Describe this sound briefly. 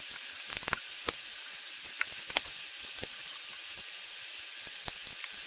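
Lego bricks clicking and clattering as they are handled and pressed together.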